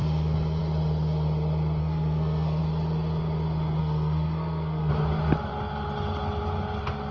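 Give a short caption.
Backhoe loader's diesel engine running steadily.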